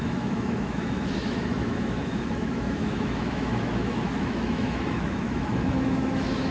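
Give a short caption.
Steady low mechanical hum and rumble of running equipment, unchanging throughout.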